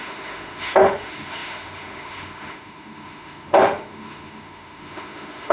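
Steel-tip darts striking a bristle dartboard: short, sharp thuds spaced one to three seconds apart, four in all, with a softer knock right at the start.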